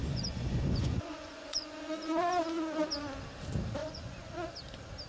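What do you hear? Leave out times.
Meadow ambience with insects buzzing, a wavering pitched drone that comes and goes.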